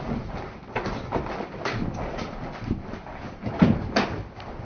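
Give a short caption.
Irregular sharp slaps and dull thuds from a martial artist's hand strikes and footwork during a solo Kuntao mantis form.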